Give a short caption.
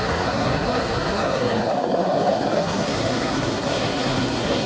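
F-35B Lightning II's Pratt & Whitney F135 jet engine running at taxi power: a steady jet rumble with a high turbine whine that drifts slowly up and down in pitch.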